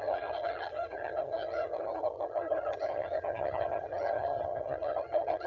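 Many geese honking at once in a dense, steady chorus of overlapping calls.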